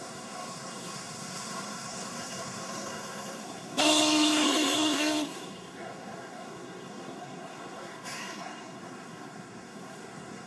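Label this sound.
car horn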